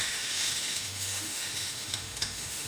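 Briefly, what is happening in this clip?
Egg omelette sizzling in oil in a small metal tempering ladle while a metal spoon scrapes under it and turns it over.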